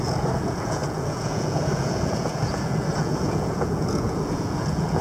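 Steady wind and water noise over open water, with a low steady hum underneath.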